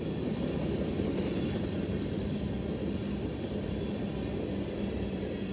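Freight train's covered hopper cars rolling past close by, a steady noise of steel wheels on rail that grows a little quieter near the end as the last car goes by.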